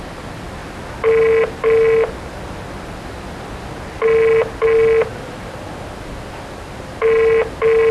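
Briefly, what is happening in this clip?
Phone ringback tone of an outgoing call.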